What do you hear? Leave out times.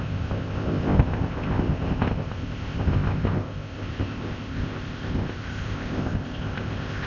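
Wind buffeting the microphone over the noise of a moving vehicle, a loud, uneven low rumble.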